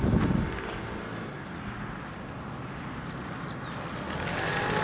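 50cc scooter engine running at a steady pitch in the distance, growing louder near the end as it approaches. A brief loud rumble on the microphone right at the start.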